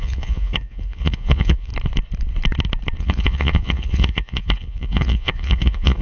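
Rapid, irregular knocks and rattles from a camera harness jostling on a running dog's back, over a low rumble of wind and handling noise.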